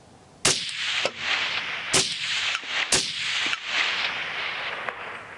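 Three 5.56 rifle shots fired in quick succession, about a second and a half and then a second apart, each followed by a long rolling echo off the hills. Fainter sharp cracks come between and after the shots.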